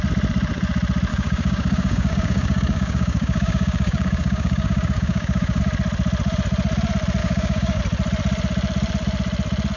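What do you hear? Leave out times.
EOS 240cc single-cylinder four-stroke prototype paramotor engine running steadily, a rapid even firing pulse.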